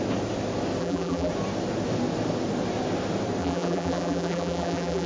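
Steady murmur of a large indoor arena crowd, under a constant hiss.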